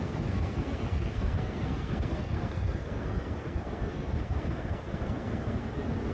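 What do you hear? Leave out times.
Wind buffeting the microphone in a steady, uneven rumble, with ocean surf washing behind it.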